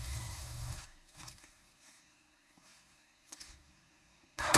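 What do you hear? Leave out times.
Hand work on aluminium keytag stock.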